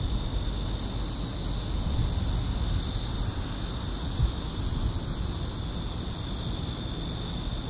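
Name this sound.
insects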